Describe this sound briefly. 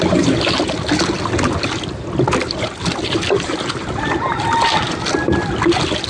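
Water sloshing and splashing against the hull of a small outrigger boat.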